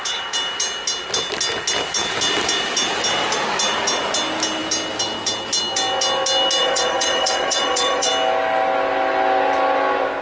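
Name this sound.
crossing bell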